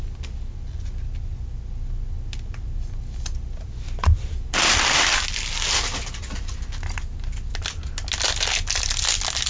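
Foil wrapper of a 2020 Topps Series 2 jumbo baseball card pack being torn open and crinkled, in bursts from about four and a half seconds in and most busily near the end. Before that, faint clicks of cards being handled and a soft thump about four seconds in.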